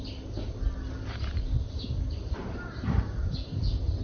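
Sparrows chirping in short, scattered calls over a low rumble and a faint steady hum.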